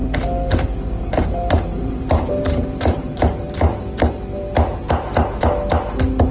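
Chinese cleaver mincing red and green chili peppers on a wooden cutting board: a steady run of sharp chopping knocks, about two or three a second.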